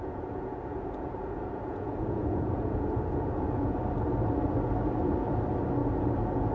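A car driving along a road: a steady low road and tyre rumble that grows slightly louder about two seconds in.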